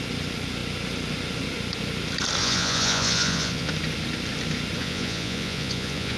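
Steady rush of a small river running high with flood water, with a brief hissing burst lasting about a second, roughly two seconds in.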